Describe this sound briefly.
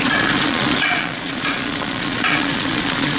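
Beef frying in melted butter in a nonstick pan: a steady sizzle with a few sharp clicks and pops scattered through it.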